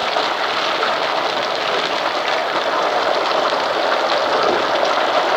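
Thin tomato-chili sauce bubbling and sizzling steadily in a nonstick wok on high heat, at a boil.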